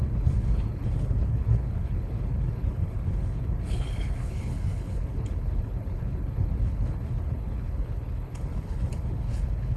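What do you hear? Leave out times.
Steady low road and engine rumble heard from inside a moving car's cabin.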